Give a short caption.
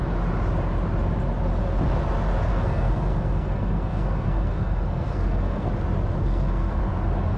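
Diesel truck engine idling: a loud, steady low rumble.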